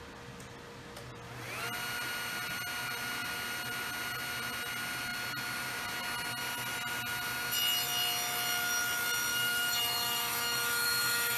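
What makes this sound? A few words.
table saw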